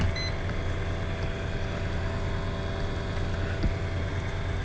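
Homemade pancake Bedini disc motor, neodymium magnets passing air-core coils, running steadily with a low, rapidly pulsing hum. A click sounds right at the start.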